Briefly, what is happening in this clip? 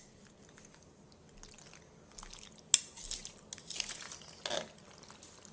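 Scattered sharp clicks, taps and brief scraping swishes of hands working at a ceramic bowl of mayonnaise pasta salad.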